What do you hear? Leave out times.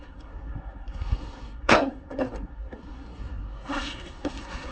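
Metal camping gear and cookware being handled: scattered light clinks, knocks and scrapes.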